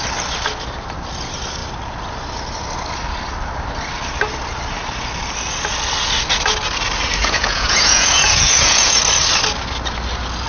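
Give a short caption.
Tamiya Holiday Buggy radio-controlled car's electric motor and gears whining as it drives on hard snow.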